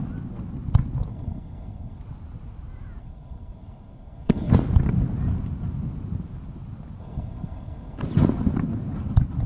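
Round-burst aerial firework shells bursting with five sharp bangs, in three spells a few seconds apart. Each bang is followed by a rolling low rumble of echo.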